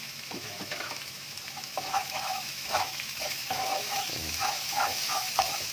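Sliced shallots, garlic, chilies and lemongrass sizzling as they are stir-fried in a wok, with a wooden spatula stirring and scraping across the pan. The spatula strokes come more often and more loudly from about two seconds in.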